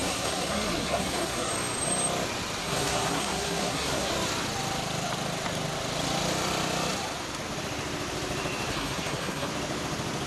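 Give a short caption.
Motorcycle engine heard from the rider's seat, running in stop-and-go traffic, its pitch rising and falling several times as the throttle is opened and eased off.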